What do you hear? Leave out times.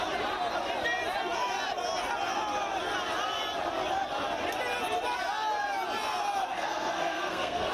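A large crowd of protesters shouting over one another, many voices at once, loud and steady throughout.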